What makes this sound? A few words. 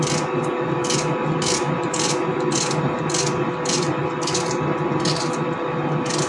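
knife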